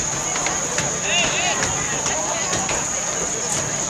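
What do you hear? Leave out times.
Spectators chatting in the bleachers at a football game, with a steady high-pitched whine underneath.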